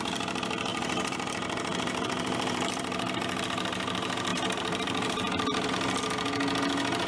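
A machine running steadily, with a fast, even mechanical texture and no change in level.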